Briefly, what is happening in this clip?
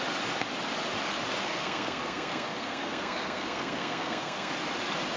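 Fast-flowing, muddy river rushing steadily.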